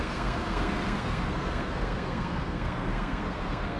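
Steady street traffic noise, a continuous low hum of passing vehicles.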